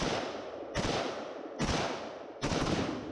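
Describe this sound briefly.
Semi-automatic fire from a 7.62x39 AK-pattern gun.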